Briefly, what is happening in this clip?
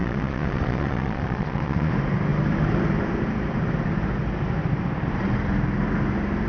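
Honda-engined rental go-kart's engine running steadily as the kart is driven round a track, with the rush of road noise over the onboard microphone.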